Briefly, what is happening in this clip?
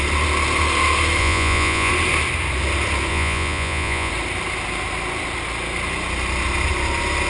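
Go-kart engines running hard around an indoor track, their pitch rising and falling as the karts accelerate out of corners and slow into them, with a steady rushing noise over them.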